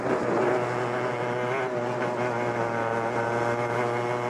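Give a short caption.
Two-stroke racing kart engine heard onboard at racing speed.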